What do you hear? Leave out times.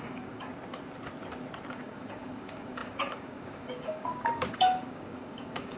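Computer keyboard keys clicking faintly and irregularly while a user ID and password are typed.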